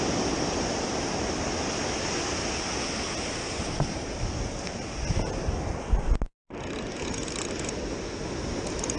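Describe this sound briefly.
Ocean surf breaking and washing up the sand.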